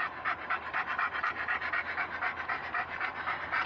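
A dog panting rapidly, about five pants a second, inside a moving car's cabin, with a faint low car hum beneath.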